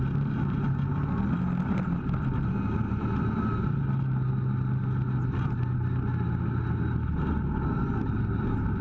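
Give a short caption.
Kawasaki KVF 650 ATV's V-twin engine running as it rides along a trail, its pitch rising and falling with the throttle.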